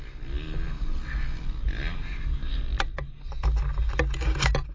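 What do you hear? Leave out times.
Wind buffeting the action camera's microphone in a steady low rumble. Over it come sharp clicks from the DSLR rig the camera is mounted on, several in quick runs, and faint motorcycle engines rising and falling.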